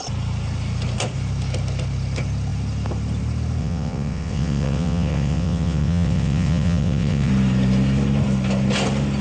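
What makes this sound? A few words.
water pump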